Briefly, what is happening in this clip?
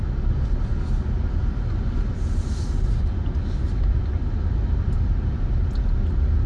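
Car cabin noise while driving: a steady low rumble of engine and road.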